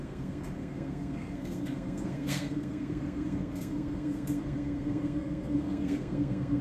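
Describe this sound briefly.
Sakura Tissue-Tek Prisma Plus automated slide stainer running: a steady machine hum with a low drone, and scattered short clicks.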